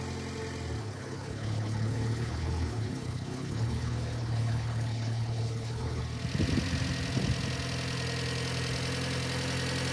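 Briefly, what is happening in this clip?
Subaru Sambar's Clover 4 four-cylinder engine idling steadily.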